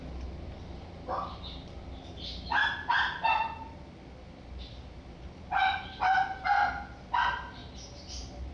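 Dog barking: one short rising yelp, then a quick run of three barks and, a few seconds later, a run of four.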